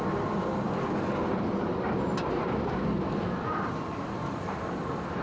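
Tobu 10030 series field-chopper electric train running, heard from inside the passenger car: a steady rumble of wheels on rail, with two sharp clicks about one and a half seconds in.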